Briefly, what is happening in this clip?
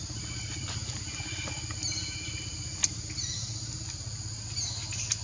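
Steady low hum of an engine running.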